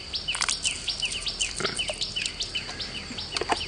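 A bird chirping in a quick run of short, falling notes, about three a second, over a steady high insect buzz, with a few faint splashes of hands in muddy water.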